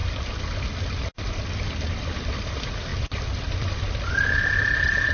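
A frog in the garden pond gives a long, steady, high trill that stops right at the start, then starts again about four seconds in, sliding up briefly before holding its pitch. Underneath is a steady low hum and hiss, and the sound cuts out twice for an instant.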